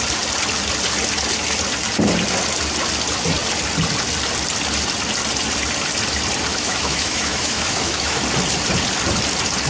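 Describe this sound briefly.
Tiered stone fountain splashing steadily as its jets and overflow streams fall into the basin, with a few short louder sounds spread through it.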